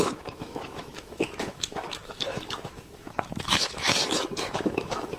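Close-miked eating: a loud slurp and suck as meat is pulled off a braised sheep's head bone, then wet chewing with small clicks. About three and a half seconds in comes a loud crunchy bite into a red onion.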